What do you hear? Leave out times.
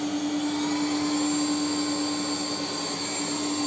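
Alfawise AR182BLDC cordless stick vacuum's brushless motor running steadily with a high whine.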